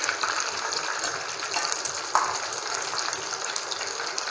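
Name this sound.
deep frying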